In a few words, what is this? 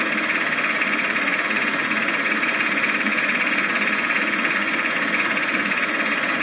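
hiss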